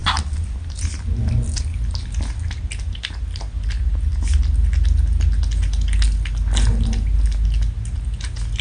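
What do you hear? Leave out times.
Two young Russian Toy puppies lapping and smacking at a bowl of soft mush: a steady run of faint wet clicks, with a few brief squeaks here and there.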